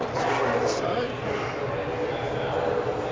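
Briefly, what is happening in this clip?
Steady exhibition-hall background of distant voices and hum.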